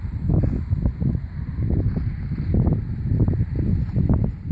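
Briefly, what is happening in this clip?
Wind buffeting the microphone in gusts.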